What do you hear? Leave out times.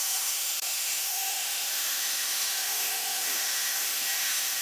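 An angle grinder with a sanding disc sanding pine, a steady high hiss of abrasive on wood that runs in several stretches with short breaks.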